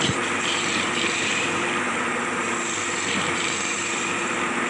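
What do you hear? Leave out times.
Belt-driven wood lathe running with a steady hum while a hand chisel scrapes and cuts the spinning wooden cot leg.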